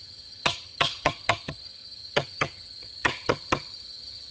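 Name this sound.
wood chopping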